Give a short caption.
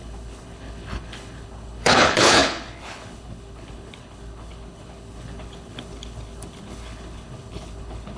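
Wrench ratcheting in short runs of clicks as the fork cap is undone from a motorcycle fork tube.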